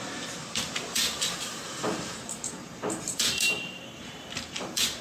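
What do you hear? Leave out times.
Keystrokes on a computer keyboard and mouse clicks: about a dozen separate sharp clicks at irregular spacing, a few of them louder.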